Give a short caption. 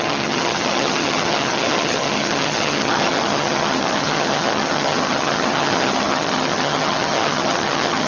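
A waterfall about 22 m high and 6 m wide, rushing steadily down a rock face onto rocks.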